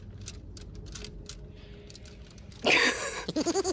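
A Samoyed lets out a short breathy huff about three seconds in, then a wavering whine-like grumble that rises and falls in pitch, the 'talking' sound of a Samoyed. Before it there are only a few faint clicks.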